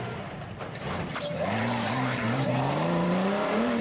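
Off-road vehicle engine revving, its pitch rising and falling in repeated throttle blips from about one and a half seconds in, over a steady background of noise.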